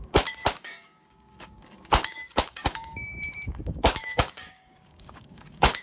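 Pistol shots from a custom SIG Sauer 1911 in .38 Super, fired in quick pairs about a third of a second apart, four pairs in all, with steel plate targets ringing after the hits. A shot-timer beep sounds right at the start and again a little before the third pair.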